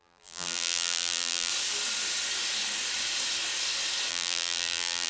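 Water running from a tap onto hands being washed in a basin: a steady hiss that starts about half a second in.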